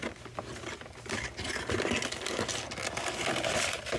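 Handling of a cardboard figure box and its clear plastic blister tray as the box is opened and the tray slid out: crinkling plastic and rustling card, with a sharp click about a second in.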